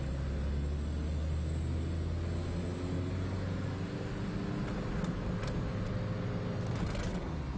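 Diesel Dodge Caravan driving, heard from inside the cabin: a steady low engine drone with road noise, the engine note climbing gradually as it pulls. A few light clicks come in the second half.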